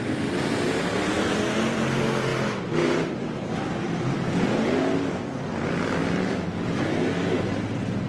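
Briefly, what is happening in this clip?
Demolition-derby trucks' engines revving hard, rising and falling in pitch.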